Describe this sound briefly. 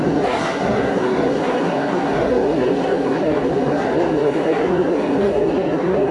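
New York City subway train coming into the station and running along the platform.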